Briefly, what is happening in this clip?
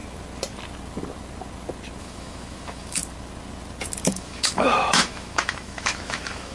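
Small eating and drinking noises in a quiet room: scattered clicks of utensils and dishes and chewing.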